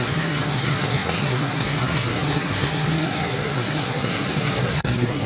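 Steady wind and engine noise on the open deck of a moving passenger ferry, with a deep steady rumble underneath, broken once by a very short dropout about five seconds in.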